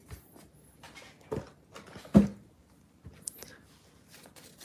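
A few soft knocks, clicks and rustles of hands handling cards and items on a tabletop, the loudest knock about two and a half seconds in.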